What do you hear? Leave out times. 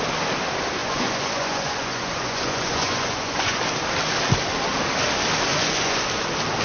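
Choppy inlet water and wind buffeting the microphone.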